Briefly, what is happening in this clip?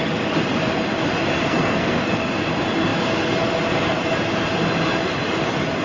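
Double-stack intermodal freight cars rolling past: a steady rumble and clatter of steel wheels on the rails.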